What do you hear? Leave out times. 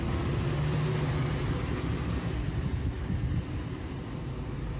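Single-deck bus engine running as the bus drives past and pulls away round a bend.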